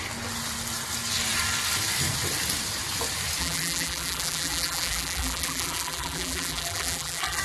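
Sliced onions, chopped tomatoes and green chillies sizzling steadily in oil in a non-stick kadai while a spoon stirs them.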